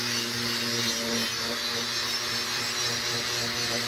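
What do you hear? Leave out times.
Angle grinder with an abrasive disc running steadily, grinding rust off a steel bar: a constant motor hum under a dense grinding hiss.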